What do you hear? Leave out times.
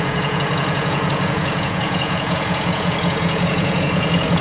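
Jeep CJ's engine running at low revs as the Jeep crawls over rough dirt.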